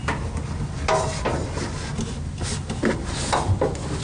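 Light clicks and rubbing as a dryer's spring-loaded idler pulley is pulled aside and the multi-rib drive belt slides off the pulleys, with a sharp click about a second in and a few softer ones around three seconds in.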